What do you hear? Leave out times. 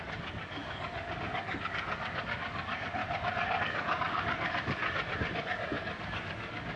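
WDM-3A diesel locomotive's 16-cylinder ALCo engine chugging under load as it pulls a passenger train away, the sound fading as the train recedes.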